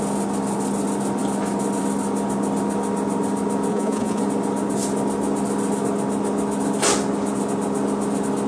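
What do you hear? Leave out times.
Steady machine hum with a low drone from a front-loading washing machine running.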